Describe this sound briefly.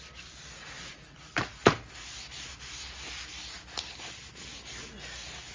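A rag rubbing wood stain into a pressure-treated wooden block, a steady scrubbing.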